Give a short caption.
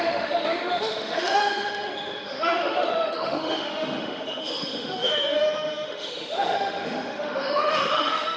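Indoor basketball game with the ball bouncing on the court and players and onlookers shouting and talking, echoing in a large hall.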